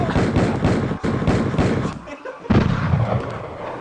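Airsoft gun fired in a rapid string of shots at close range, with a short break a little over two seconds in before the firing resumes, and a person yelling as he is hit.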